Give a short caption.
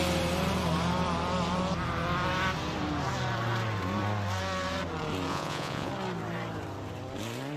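Autocross race cars' engines revving hard and easing off as they race past on a dirt track, the pitch rising and falling with throttle and gear changes.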